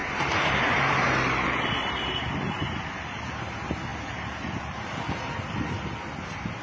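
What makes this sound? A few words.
traffic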